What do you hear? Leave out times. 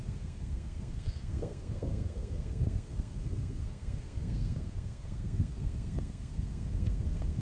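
Steady low wind rumble on the microphone.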